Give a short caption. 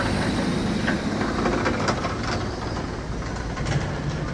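Street ambience with a motor vehicle passing close by.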